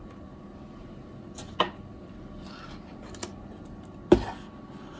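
An instant-noodle cup handled on a wooden table: a sharp knock, a faint rustle and a small tick, then a louder, deeper thump near the end as the cup is set down on the tabletop.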